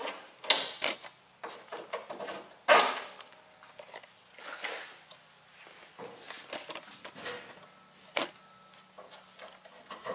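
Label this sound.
power drill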